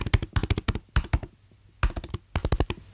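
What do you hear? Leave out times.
Keystrokes on a computer keyboard typed in quick irregular runs.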